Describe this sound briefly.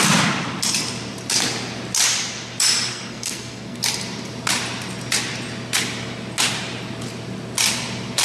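Rifle drill by a ceremonial drill team.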